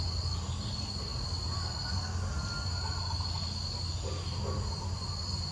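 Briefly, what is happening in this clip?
Steady high-pitched drone of insects in the forest.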